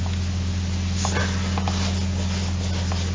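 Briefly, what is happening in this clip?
Fingers and fingernails handling a plastic powder compact: soft scattered clicks and light taps on its case and lid.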